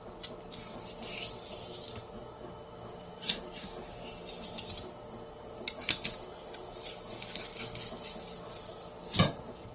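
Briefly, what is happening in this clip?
A knife cutting a small yellowtail amberjack (hiramasa) fillet away from the backbone on a cutting board: soft scrapes and ticks of the blade along the bones.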